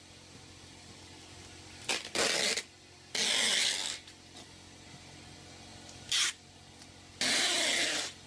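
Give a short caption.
Handling of packaging and faucet parts.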